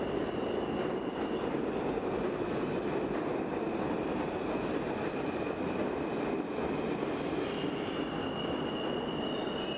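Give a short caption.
New York City Subway L train pulling into an underground station: a loud, steady rumble of steel wheels on rails as the cars roll along the platform.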